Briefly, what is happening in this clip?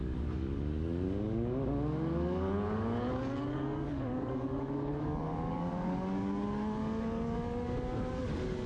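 Kawasaki Ninja ZX-10R's inline-four engine pulling away from low revs.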